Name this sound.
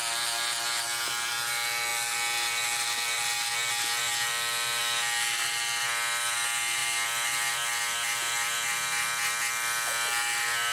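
electric shaver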